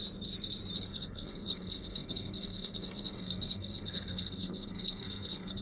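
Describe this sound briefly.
Low-profile baitcasting reel with a line counter being cranked steadily while a fish is played: a continuous high whirring crowded with fast ticking. A faint low steady hum from the boat's outboard motor lies underneath.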